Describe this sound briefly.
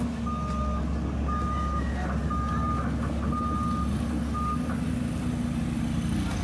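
JCB tracked excavator's travel alarm beeping at an even pace as the machine tracks along the road, over its diesel engine running steadily.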